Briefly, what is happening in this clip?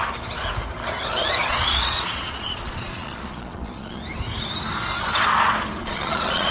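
Dromida SC4.18 1/18-scale RC short course truck's brushed electric motor and drivetrain running.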